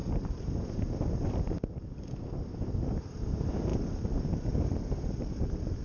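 Single-cylinder four-stroke trail bike being ridden along a dirt track, its engine heard under heavy wind buffeting on the bike-mounted camera's microphone. There is a brief dip in the noise about one and a half seconds in.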